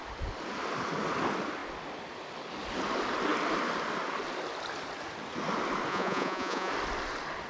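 Sea waves washing in, the noise swelling and fading four times, about every two to three seconds.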